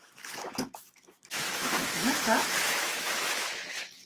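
Thin plastic packaging bag crinkling loudly as it is pulled off a padded softbox carrying bag. It starts about one and a half seconds in and runs for over two seconds, after a few soft knocks of handling.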